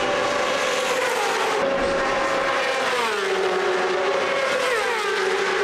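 Racing superbikes at full throttle on the main straight, a high, loud engine note whose pitch drops sharply as bikes pass by, about three seconds in and again near the end.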